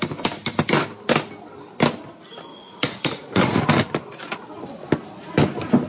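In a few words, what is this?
angle grinder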